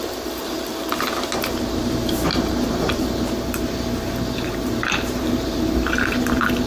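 Hot coffee poured in a thin stream from a Bialetti moka pot over ice cubes in a ceramic mug. Scattered sharp cracks and clicks come from the ice, over a steady low hum.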